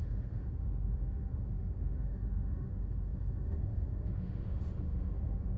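Steady low rumble inside a car cabin with the engine running, the car waiting in a traffic line.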